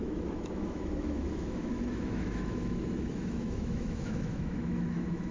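A steady low mechanical drone, like a motor running, with a faint steady high tone over it.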